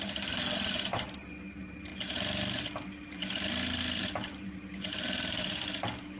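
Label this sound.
sewing machine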